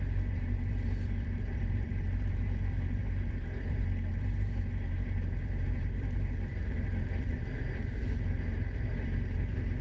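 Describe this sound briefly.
Vintage Datsun Roadster race car's engine idling at a standstill, heard from its open cockpit.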